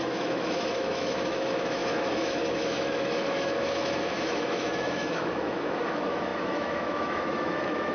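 Running noise inside a diesel railcar under way: a steady rumble of engine and wheels on rail with a held hum. A fainter, higher tone joins about five and a half seconds in.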